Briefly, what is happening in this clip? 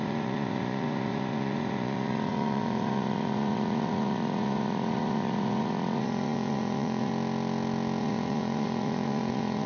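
Twenty Skar Audio MA-8 subwoofers playing a bass test tone together in free air.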